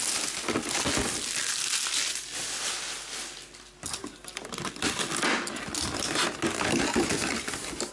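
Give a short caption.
Plastic shrink wrap being torn and crinkled off a cardboard box, in irregular rustling bursts with a few sharper rips.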